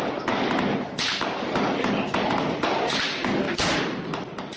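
Gunfire on a shooting range: many shots in quick, irregular succession and of differing loudness, echoing, thinning out near the end.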